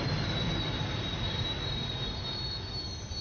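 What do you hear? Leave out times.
A train moving through a station.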